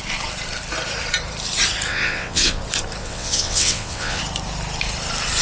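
Garden fork digging into dry soil, the metal tines scraping and crunching through crumbly earth and small stones in a string of short, irregular scrapes and clicks.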